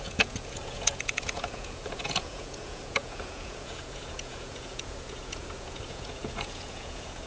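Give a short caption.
Scattered small clicks and ticks.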